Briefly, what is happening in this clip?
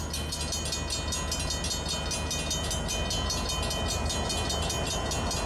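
Griswold mechanical crossing bell ringing fast and steadily over the low rumble of an approaching Union Pacific EMD GP40-2 freight locomotive.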